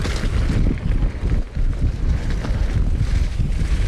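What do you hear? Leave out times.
Mountain bike riding fast down a dirt trail covered in fallen leaves: wind buffeting the microphone, tyres rolling over the dirt and leaves, and the bike knocking and rattling over bumps.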